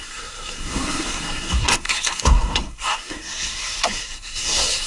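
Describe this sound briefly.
Handling noise: scattered knocks and clicks with some rubbing and rustling.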